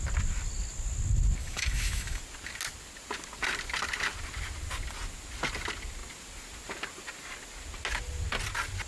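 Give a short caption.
Bamboo trellis poles knocking and clattering.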